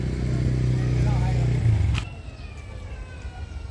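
An engine running with a steady low hum, swelling briefly and then cut off abruptly about two seconds in, leaving quieter open-air background.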